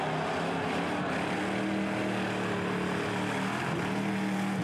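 Jeep Commando tuff truck's engine running hard under throttle, holding a steady note for about three seconds before letting off near the end.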